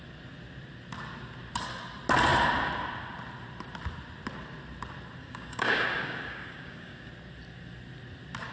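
Racquetball backhand hits: two loud, sharp cracks of the racket striking the ball, about three and a half seconds apart, each ringing on in the echo of the enclosed court. Lighter taps of the ball bouncing on the wooden floor come before each hit.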